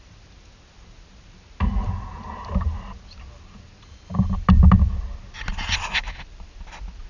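Kayak paddling: paddle strokes splashing in the water after a quiet first two seconds. A sharp knock about halfway through is the loudest sound, followed by a brief hissing splash.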